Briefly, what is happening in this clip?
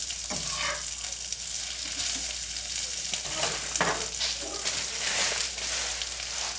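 Food sizzling steadily in a frying pan while it is stirred, with frequent sharp clicks and scrapes of the utensil against the pan.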